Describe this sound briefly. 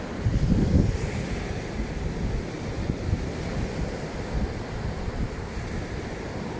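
Surf breaking and washing up a sand-and-shingle beach, with wind rumbling on the microphone in gusts.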